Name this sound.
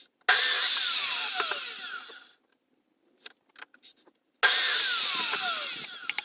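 mitre saw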